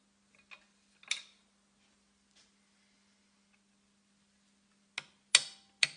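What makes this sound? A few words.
hammer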